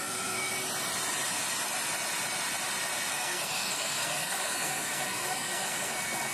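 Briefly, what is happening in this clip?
Automatic drilling machine running steadily, its spindle whirring with a hiss as it drills a spiral row of holes in a metal roller-brush tube.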